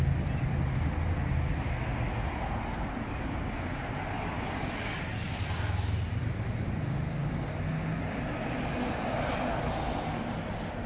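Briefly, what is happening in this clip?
City street traffic: cars and vans passing with engines rumbling and tyre noise.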